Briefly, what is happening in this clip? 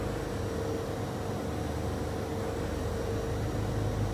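Doosan Mynx 6500 vertical machining center running, with a steady whine and a low servo hum that rises and falls as the table traverses.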